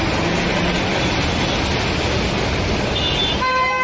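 Motor vehicles driving through a flooded street, tyres churning and splashing through the water. About three seconds in a short high horn beep sounds, then near the end a vehicle horn honks loudly for about a second.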